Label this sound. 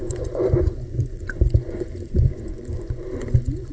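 seaplane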